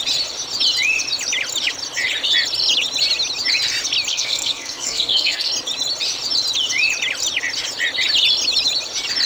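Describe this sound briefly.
Dense chorus of a large flock of birds chirping and calling all at once, many short high chirps overlapping without a break.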